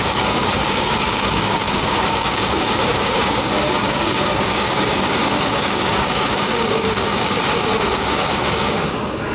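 MIG welding arc sizzling steadily as a bead is run on a steel frame. It cuts off about eight and a half seconds in.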